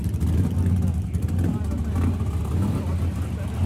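Dirt modified race car engines running steadily at a low idle as the cars roll through the pits.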